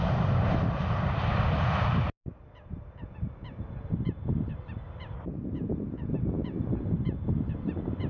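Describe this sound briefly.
Boeing 737 airliner jet engines.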